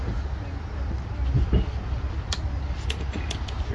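A few sharp clicks in the second half, about four within a second and a half, over a steady low rumble, as equipment is handled.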